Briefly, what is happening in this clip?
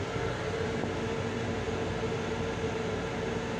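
Long Island Rail Road M7 electric railcar running, heard inside its restroom: a steady rumble with a constant mid-pitched hum.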